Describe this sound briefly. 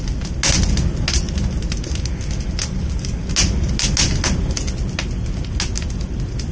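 Wood fire crackling: irregular sharp pops and snaps of burning firewood, a few of them louder.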